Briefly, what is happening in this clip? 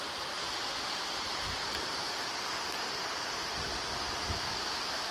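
Heavy rain pouring down steadily on a courtyard's pavement and plants, a loud even hiss. A few low rumbles cut in briefly.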